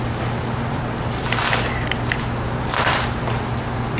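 Gloved hands pulling raw beef chuck short ribs back from the bone, giving a faint soft swish about one and a half seconds in and a short sharp sound about three seconds in, over a steady low room hum.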